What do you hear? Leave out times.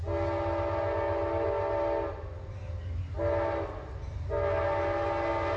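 Amtrak passenger train sounding its air horn, a chord of several notes, in about ten blasts of varying length as it approaches.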